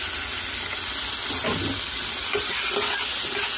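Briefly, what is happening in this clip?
Diced bell peppers and green onions sizzling in a hot stainless steel skillet, a steady hiss.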